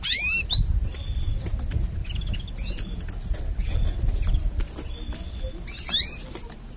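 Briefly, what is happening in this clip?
Canaries calling.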